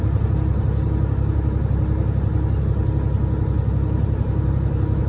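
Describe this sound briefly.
Cat 3406E inline-six diesel of a Freightliner FLD120 truck running at road speed, heard inside the cab as a steady low drone mixed with road noise.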